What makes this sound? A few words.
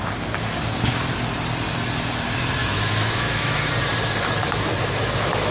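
engine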